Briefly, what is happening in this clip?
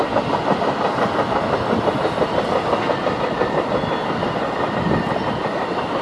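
A line of coupled JR DE10 diesel-hydraulic locomotives rolling slowly past: diesel engine running.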